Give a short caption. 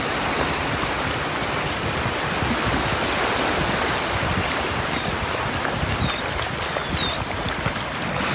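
Small Gulf of Mexico waves lapping and washing on the beach, with wind on the microphone.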